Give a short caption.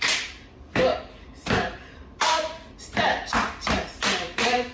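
Step dancing.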